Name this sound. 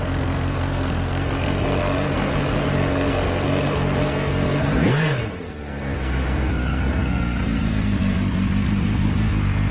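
motorcycle engine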